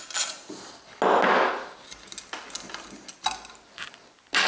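Small steel hardware clinking and clattering against the aluminium table leg as the loosened tool and spacer are taken off, with louder clatters about a second in and near the end.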